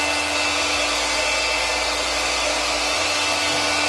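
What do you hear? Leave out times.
Electric hot-air blower running steadily: an even rushing airflow with a constant hum underneath.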